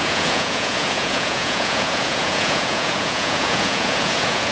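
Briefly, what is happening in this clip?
Floodwater gushing out of a spillway outlet into a churning, foaming pool: a loud, steady rush of water from a flow swollen by heavy rain.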